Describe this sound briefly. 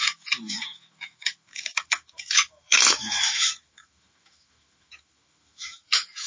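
Irregular sharp metallic clicks and short scrapes from a screwdriver working on the breaker-point contact strips and wing-nut terminals of a homemade fish stunner.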